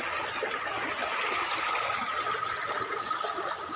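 Water rushing swiftly along a narrow open masonry irrigation channel, a steady churning flow, with a faint steady high tone running under it.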